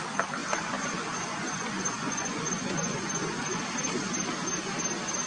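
Insects trilling: a steady, high-pitched pulsing chirp, with a couple of faint clicks about half a second in.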